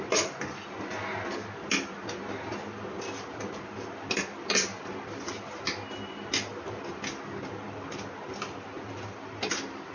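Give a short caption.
Steel spoon stirring a dry, crumbly mixture of ground coriander, sugar and fox nuts in a stainless steel plate, scraping and clinking against the metal in irregular sharp taps.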